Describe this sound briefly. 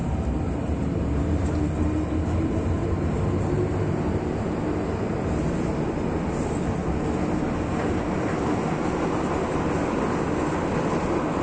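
MTR M-Train pulling away from the station and accelerating.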